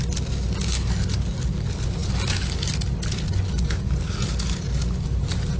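Thin craft paper rustling and crinkling in the hands as a fringed paper strip is wrapped round and round a stem, in short irregular crackles. A steady low hum runs underneath.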